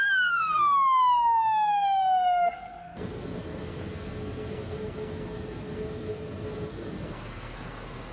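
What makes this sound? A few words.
siren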